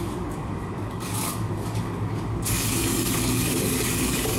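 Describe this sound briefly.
Water running from a kitchen tap into a sink, over a low steady hum.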